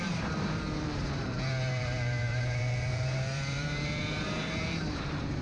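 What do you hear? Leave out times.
Onboard sound of a racing kart's two-stroke engine at full race pace. It revs hard up each straight and drops sharply on braking into the corners, several times, ending in a long climb in pitch. Wind and tyre noise from the onboard mic run under it.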